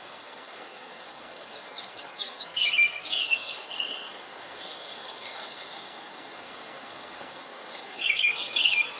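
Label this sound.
bird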